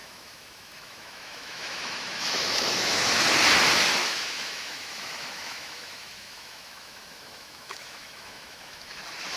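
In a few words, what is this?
waves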